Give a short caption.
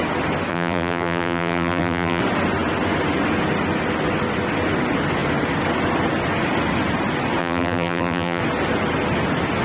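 Steady machine noise from investment-casting shell-making equipment running, the slurry tank and sanding machine, with a faint steady hum under it.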